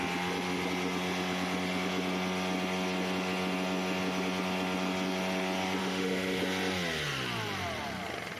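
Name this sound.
outboard engine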